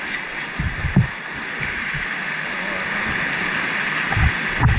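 Sea water washing and sloshing against the rocky shore, with irregular low wind rumble on the microphone and a dull knock about a second in and another near the end.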